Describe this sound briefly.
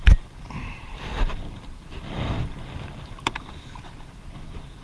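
A carp arrowed while bowfishing thrashes and splashes in the water at the side of a boat as it is hauled up by the arrow and line.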